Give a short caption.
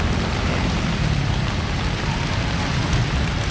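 Rain falling with a steady hiss over the low rumble of street traffic, with vehicles passing on the wet road.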